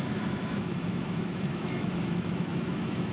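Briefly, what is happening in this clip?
Steady cabin noise of a Boeing 777-200ER taxiing, its engines at taxi power giving a constant low drone, heard inside the cabin.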